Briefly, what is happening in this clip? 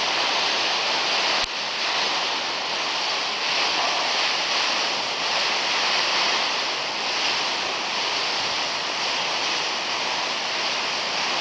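Steady rush of a waterfall, an even hiss of falling water that does not let up.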